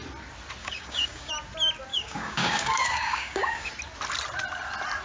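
Ducklings peeping in a series of short, high chirps, with a brief splash of water about halfway through.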